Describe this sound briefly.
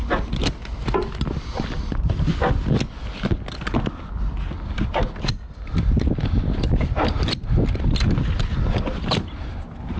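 Footsteps on concrete with many sharp clicks and rattles, over a steady low rumble of wind on the microphone.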